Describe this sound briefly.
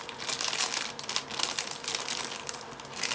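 A few light clicks and taps as a small cardboard blind box is handled and opened.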